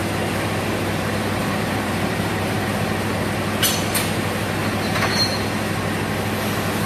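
KAI CC 206 diesel-electric locomotive idling with a steady low hum. About three and a half seconds in come two short sharp sounds in quick succession, with a fainter one a little later, as the coupling gear between the locomotive and the coach is handled.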